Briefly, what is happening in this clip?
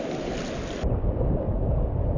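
Whitewater rapids rushing around a kayak, with heavy wind rumble on the microphone.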